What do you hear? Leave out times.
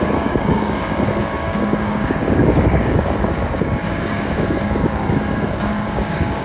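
British Seagull two-stroke outboard motor running steadily, with irregular knocks and slaps mixed in.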